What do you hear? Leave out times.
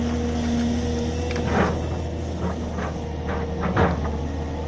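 Diesel engine of a CAT M318D wheeled excavator running steadily under hydraulic load, while its bucket pushes an overturned steel machine frame. Several sharp metal clanks and scrapes.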